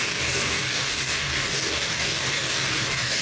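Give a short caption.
Water running steadily in a bathroom, an even rushing hiss with no change in level.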